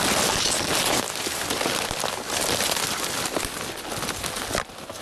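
Dry reed stems and crusty snow rustling and crunching close to the microphone, a dense crackling rustle full of small clicks, with one sharper snap near the end before it quiets down.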